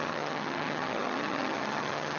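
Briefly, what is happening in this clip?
Tractor diesel engine idling steadily, with a low even hum.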